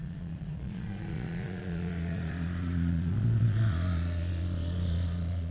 Scarborough District, UK - Motorcycle Road Racing 2016 ... Gold Cup ...
Lightweight up to 400 cc practice ... Mere Hairpin ... Oliver's Mount ... Scarborough ... open lavalier mics clipped to baseball cap ...